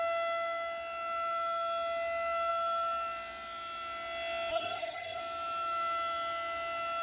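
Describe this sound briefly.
Federal Signal 2001 DC rotating electromechanical warning siren sounding a steady single tone at full speed.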